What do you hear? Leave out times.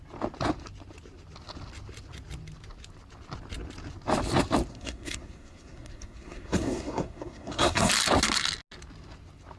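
Guinea pigs crunching and gnawing on carrot in scattered short bursts.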